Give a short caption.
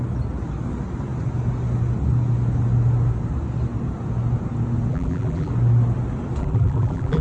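Street traffic noise with a steady low engine hum that swells and eases a few times.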